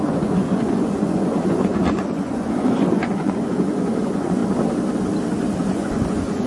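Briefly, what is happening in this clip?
Ride-on miniature railway train rolling along the track, its wheels and running gear making a steady running noise.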